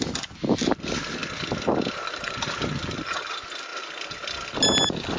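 A vehicle bumping and rattling along a rough dirt track, with irregular knocks. About five seconds in, a loud steady rushing noise sets in.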